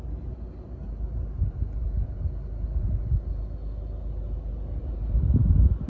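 VW Golf estate with a 1.4 TSI turbo petrol engine driving, heard from inside the cabin: a low, steady engine and road rumble that grows louder near the end, in normal drive mode.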